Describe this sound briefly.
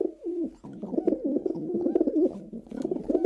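Animal calls in two parts.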